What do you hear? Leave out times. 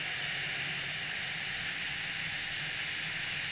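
Steady rush of wind and road noise from a car cruising at highway speed, with a low engine drone underneath.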